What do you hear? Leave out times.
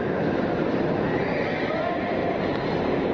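Steady dense background noise of a busy terminal hall, with indistinct voices in it.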